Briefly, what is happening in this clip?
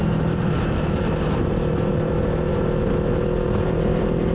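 Yamaha R25 sport bike's parallel-twin engine running while riding, its pitch slowly falling and rising with the throttle. Heavy wind noise on the microphone runs under it.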